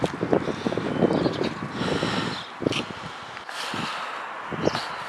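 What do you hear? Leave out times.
Wind gusting on the microphone with uneven rustling and knocks, and a few short bird chirps now and then.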